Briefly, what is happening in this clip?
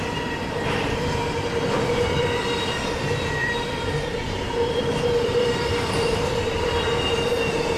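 Double-stack intermodal container well cars of a freight train rolling past at speed: a steady loud rumble and clatter of steel wheels on rail, with a steady high ringing tone and occasional falling wheel squeals over it.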